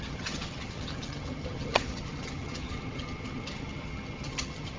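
Steady low rumble of a ferry's engines and hull vibration heard from inside a passenger cabin, with a few sharp clicks or rattles scattered through it, the loudest a little after one and a half seconds in.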